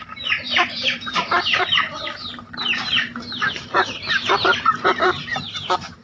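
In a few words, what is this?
chicken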